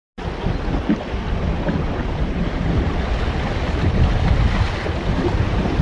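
Wind buffeting the microphone over the rush and splash of water along the hull of a sailing dinghy under way, starting abruptly about half a second in.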